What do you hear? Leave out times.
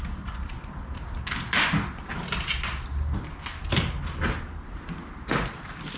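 Footsteps and scuffs on a debris-strewn floor, coming at an uneven walking pace, with two sharper knocks.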